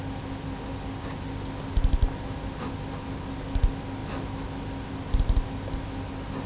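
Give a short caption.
Clicking on a Dell laptop, in short runs of two to four quick clicks a few times over, with a steady low electrical hum underneath.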